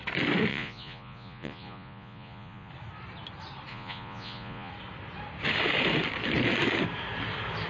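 Hand pressing and working a potting mix of compost and sandy soil around freshly planted cuttings: crumbly, rustling scrunches in two bursts, a short one about half a second in and a longer one around five and a half to six and a half seconds in.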